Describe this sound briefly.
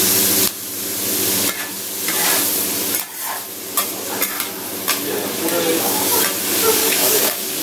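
Horumon yaki udon (offal, udon noodles and cabbage) frying on a flat iron teppan griddle: a loud sizzle, with metal spatulas scraping and clacking against the griddle as the noodles are tossed and chopped. The sizzle drops away briefly several times, and a steady low hum runs underneath.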